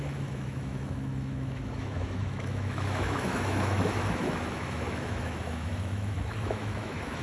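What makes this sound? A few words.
waves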